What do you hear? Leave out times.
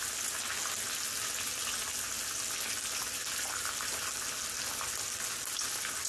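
Bacon strips sizzling on a Blackstone 22-inch tabletop propane griddle turned down to low heat: a steady crackling hiss of frying fat.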